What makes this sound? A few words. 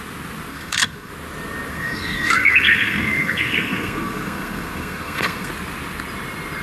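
bird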